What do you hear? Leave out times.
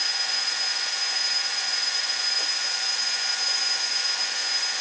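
Milling machine spindle running while a drill bit drills into a metal part. It starts as a steady whine.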